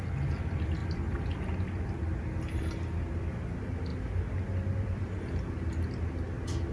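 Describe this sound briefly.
Diesel fuel pouring from a plastic gas can into a new fuel filter, filling its cavities to prime it before installation. A steady low rumble runs underneath.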